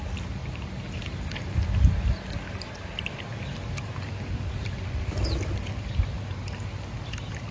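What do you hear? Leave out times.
Small fountain bubbler in a stone birdbath trickling and splashing, with the splashes of a house sparrow bathing in the water. A few brief low thumps break through the steady water sound.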